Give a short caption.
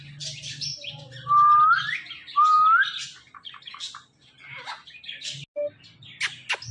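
Indian ringneck parakeets calling: quick high chirps and chatter.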